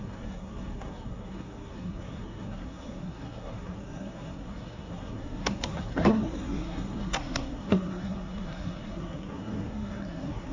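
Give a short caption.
Gravel bike rolling over rough off-road ground: steady rolling noise.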